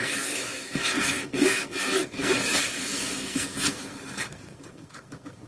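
Gloved hand rubbing linseed oil into a wooden axe handle: a run of rubbing strokes along the wood that fades out about four seconds in.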